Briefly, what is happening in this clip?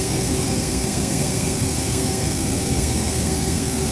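Steady running hum and hiss of machine-shop equipment beside the CNC machining centre, with faint steady tones.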